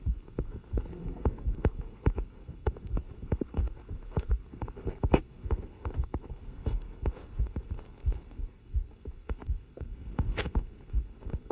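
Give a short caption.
Fingers tapping on a smartphone's touchscreen keyboard while typing, heard through the phone's own microphone.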